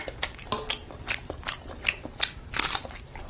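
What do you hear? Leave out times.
A person chewing and biting mouthfuls of mutton curry with dal puri close to the microphone: a steady stream of wet mouth clicks, smacks and crunches.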